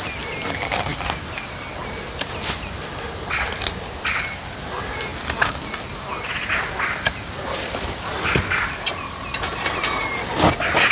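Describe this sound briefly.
Crickets trilling continuously at a high, steady pitch.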